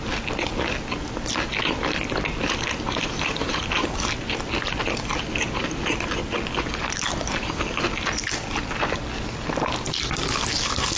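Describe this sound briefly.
Close-miked biting and chewing of breaded, deep-fried cheese sticks: the crisp crumb crust crunches in many short crackles, bite after bite.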